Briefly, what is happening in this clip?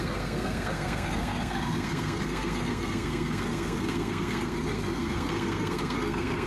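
Bulk feed truck unloading pig feed: the unloading boom and truck engine run with a loud rushing noise of feed pouring from the spout into a bin.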